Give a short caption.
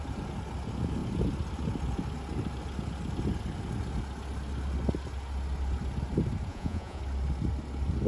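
BMW E30 318i's four-cylinder engine idling steadily, with irregular low thumps over it.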